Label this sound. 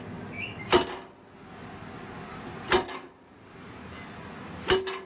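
mallet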